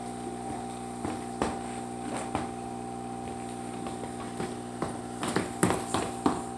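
Steady hum of aquarium filter equipment, with scattered light clicks and taps, several of them close together about five and a half seconds in.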